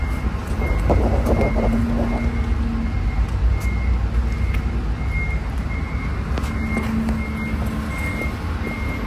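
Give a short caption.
Oil finish being rubbed by hand into the surface of a Japanese elm slab.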